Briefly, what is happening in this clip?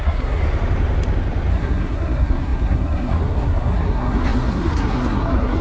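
Motorcycle riding noise on a helmet-mounted camera: steady low engine rumble mixed with wind on the microphone.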